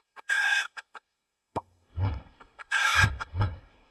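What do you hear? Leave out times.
Female red junglefowl calling.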